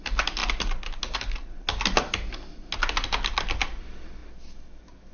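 Typing on a computer keyboard: quick keystrokes in three short bursts, then a single click near the end.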